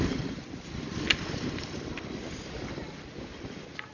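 Wind buffeting a phone microphone over a low traffic rumble. It is loudest at the start, then settles into a steady noise, with one sharp click about a second in.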